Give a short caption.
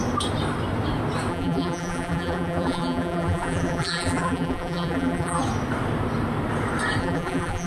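House sparrows chirping, with short chirps scattered through, over a steady low hum.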